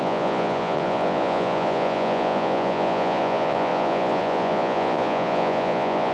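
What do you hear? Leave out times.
Freight train of empty car-transporter wagons rolling past behind a noise barrier: a steady, even rolling noise of wheels on rails.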